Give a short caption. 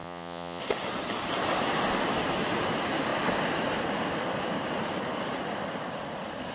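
Ocean waves and surf rushing steadily, swelling and easing.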